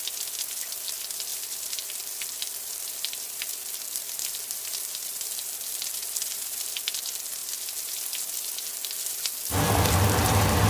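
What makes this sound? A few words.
boiling pot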